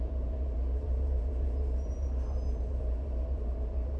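2011 New Flyer C40LF transit bus running steadily, its Cummins Westport ISL-G natural-gas engine giving a deep, even rumble with a steady hum above it. A faint, brief high squeal is heard about two seconds in.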